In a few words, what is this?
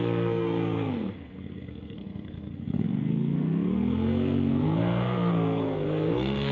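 UTV engine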